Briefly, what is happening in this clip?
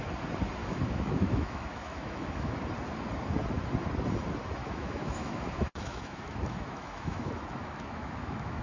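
Wind buffeting the microphone over a steady hum of city traffic.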